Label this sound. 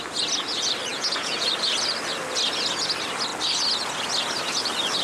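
sparrow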